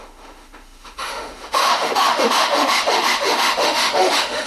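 Small Japanese-style pull saw cutting wood by hand, starting about two seconds in with a quick run of short, even strokes that stop shortly before the end.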